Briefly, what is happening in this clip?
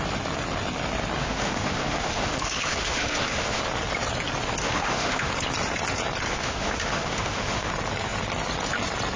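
Live fish stirring and splashing in a shallow metal basin of water over a steady hiss, with a few sharper splashes or knocks.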